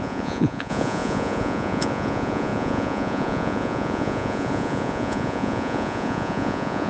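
Steady road and engine noise of a car being driven, growing a little louder about half a second in.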